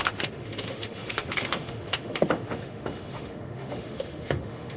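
Irregular sharp knocks and clunks on fibreglass boat decks and fittings as a person climbs from one boat onto a rafted-up sailboat, over a low, steady boat engine idle.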